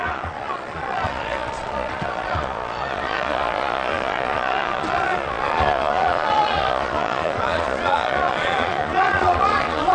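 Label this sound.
crowd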